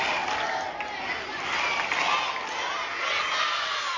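A crowd of schoolchildren cheering and shouting together, many voices at once.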